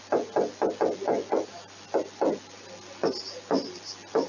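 A pen tip tapping against a writing board with the strokes of handwriting: about a dozen faint, irregularly spaced taps.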